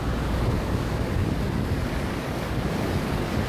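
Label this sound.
floodwater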